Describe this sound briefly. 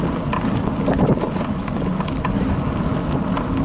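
Bicycle riding over a bumpy dirt forest trail, heard from a camera mounted on the bike: a constant rumble of tyres, frame vibration and wind on the microphone, with irregular knocks and rattles as the wheels hit bumps.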